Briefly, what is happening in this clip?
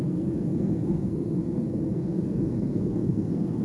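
Steady cabin noise of a Boeing 737 airliner in flight, heard from inside the cabin: an even, unchanging low rumble of engines and airflow.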